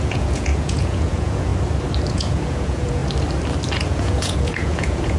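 A cat nibbling and chewing a sprig of fresh alfalfa: faint, irregular little crunching clicks, a few close together near the start and again about three and a half to four and a half seconds in.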